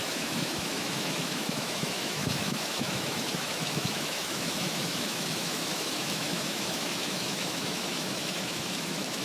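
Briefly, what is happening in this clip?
Heavy rain pouring steadily onto a flooded asphalt parking lot, a dense even hiss.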